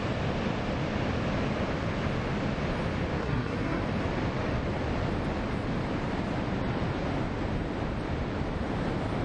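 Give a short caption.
Ocean surf breaking along the beach, a steady rushing noise, with wind rumbling on the microphone.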